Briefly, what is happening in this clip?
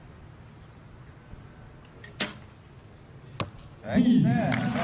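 A recurve bow shot gives a sharp snap.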